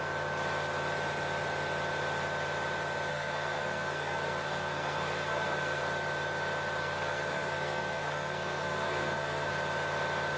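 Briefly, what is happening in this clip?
Flight Design CTLS light aircraft's Rotax 912 flat-four engine and propeller running steadily in flight, heard inside the cockpit.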